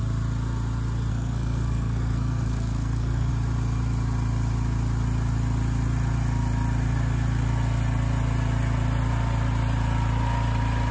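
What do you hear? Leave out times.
Boxer 427 tracked mini skid steer running steadily while it drives over gravel, its engine drone carrying a steady high whine.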